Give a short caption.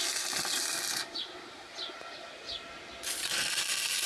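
Stick-welding arc crackling and sizzling as a steel rod is run along a steel tank, in two bursts.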